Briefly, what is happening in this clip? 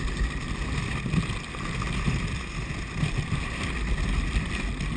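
Dog sled running over snow: the runners hiss and scrape steadily while wind buffets the camera microphone, with irregular knocks and a few harder bumps from the sled.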